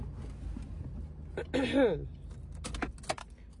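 Keys jangling and clicking in a car cabin over a low steady hum, with a few sharp clicks late on.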